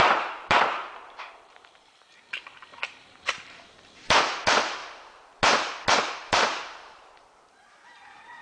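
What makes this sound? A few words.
pistol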